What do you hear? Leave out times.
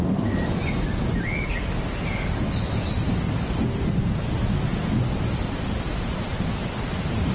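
Heavy rain falling on trees: a dense, steady hiss with a low rumble underneath, and a few faint short high chirps here and there.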